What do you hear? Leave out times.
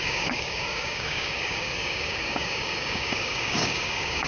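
Kitchen knife slicing through a zucchini and knocking on a wooden cutting board.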